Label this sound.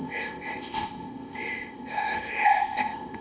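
breathing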